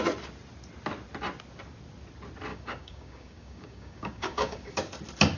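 Hands handling a flexible plastic mud flap against the wheel-well liner: scattered light rubbing and clicking, with a sharper click about five seconds in.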